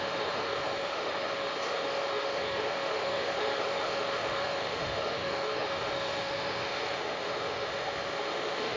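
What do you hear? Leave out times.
2008 Dyson DC25 Animal upright vacuum cleaner running steadily: an even rush of air with a steady high whine.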